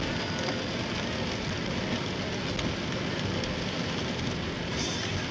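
Rain falling steadily on a car's roof and windshield, heard from inside the cabin while driving, with the hiss of tyres on the wet road.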